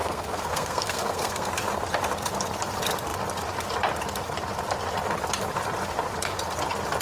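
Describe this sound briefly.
Fire crackling: a steady hiss with frequent small pops and a few louder snaps.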